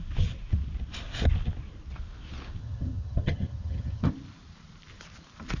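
Camera being handled and set down: a few dull knocks and rustles, fading to near silence near the end.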